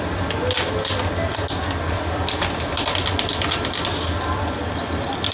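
Plastic spice sachet crinkling as masala powder is shaken and tapped out of it: scattered light crackles and ticks at irregular intervals.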